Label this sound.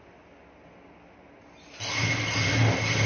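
sewing machine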